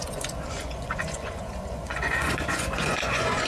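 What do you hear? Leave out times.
Knife and fork on a plate while a steak is cut.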